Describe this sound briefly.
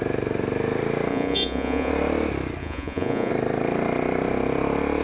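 Kawasaki Ninja sportbike engine pulling away from a standstill and accelerating through the gears.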